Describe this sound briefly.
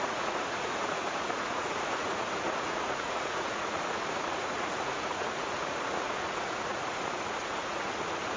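Steady rushing noise of running water, even and unchanging throughout.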